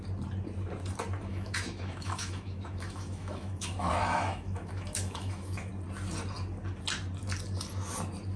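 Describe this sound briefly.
Close-miked eating: chewing of rice, sausage and chicken nuggets with mouth noises, and a spoon and fork clicking against bowls and a plate, over a steady low hum.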